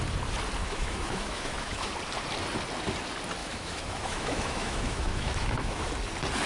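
Wind and sea rushing past a sailboat under way offshore, a steady wash with wind rumbling on the microphone. A couple of light knocks near the end.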